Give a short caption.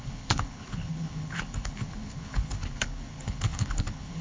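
Computer keyboard typing: faint, slow, irregular keystrokes as a short text command is typed.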